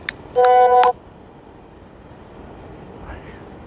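Phone on-screen keyboard taps, two quick clicks, then a short, loud, buzzy horn-like tone lasting about half a second and ending in a click, as the message is sent.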